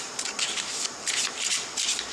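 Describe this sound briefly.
A thick deck of oracle cards being shuffled overhand by hand.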